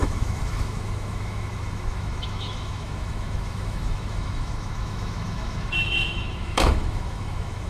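Maruti Suzuki Omni van's front door shut with a single loud slam about six and a half seconds in, over the steady low rumble of the van's 796 cc three-cylinder petrol engine idling.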